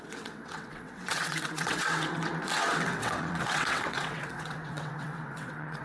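Foil wrapper of a hockey card pack crinkling and tearing as it is opened by hand, a flurry of rustles in the first half that settles into quieter handling.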